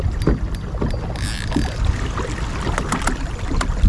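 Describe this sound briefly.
Kayak on open water.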